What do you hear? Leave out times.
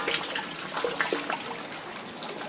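Water dripping into a well: many drops falling in quick succession over a steady splashing hiss of water.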